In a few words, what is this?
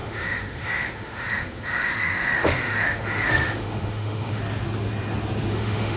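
crow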